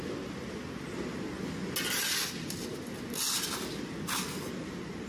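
A steel shovel scrapes across a concrete floor, picking up dirt, in three short scrapes about two, three and four seconds in, over a steady low rumble.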